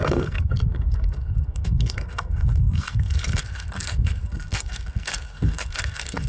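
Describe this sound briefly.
Dried sunflower seeds being rubbed and pried out of a dried sunflower head by hand, a dense crackling and rattling of seeds and dry husk, with seeds dropping into a bowl.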